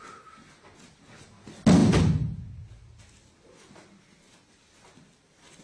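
A person thrown down onto a training mat, landing with one heavy slam about one and a half seconds in and a short low boom dying away after it.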